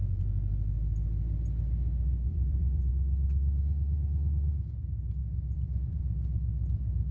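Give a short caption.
The 1966 Ford Fairlane 500's Holley Sniper-injected 351 V8 running steadily, heard inside the cabin as a loud, low rumble.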